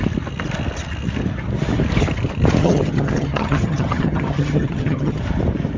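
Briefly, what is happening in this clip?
Wind buffeting a chest-taped phone's microphone as a Canyon Spectral enduro mountain bike rides fast down a rough trail, with the tyres crunching over loose stones and the bike rattling in short knocks.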